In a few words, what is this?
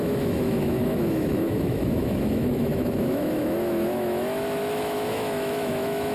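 sprint car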